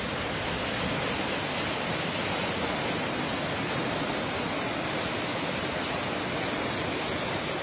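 Fast-moving brown floodwater rushing in a torrent, a loud steady churning noise without a break.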